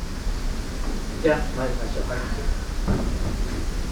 veranda, Daisen-in, Kyoto - quiet garden
gardens sonority, wind, murmur of people, wooden house
Kyōto-shi, Kyōto-fu, Japan, 3 November 2014, 13:01